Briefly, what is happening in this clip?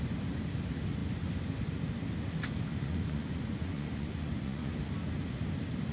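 Airliner cabin noise heard beside the wing: the steady low rumble of jet engines and rushing air.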